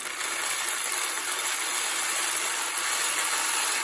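Whole roasted coffee beans pouring in a steady stream from their bag into a glass mason jar, a continuous rattling hiss of beans sliding and piling up against the glass.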